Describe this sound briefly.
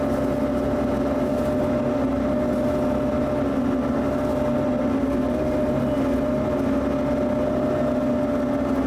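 Bobcat E55 mini excavator's diesel engine running under load while its hydraulic rotary brush cutter spins.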